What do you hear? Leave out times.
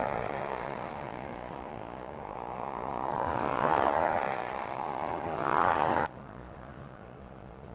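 Motorway traffic passing close by: vehicles sweep past one after another in slow rising and falling whooshes over a steady road rumble. The sound changes abruptly several times.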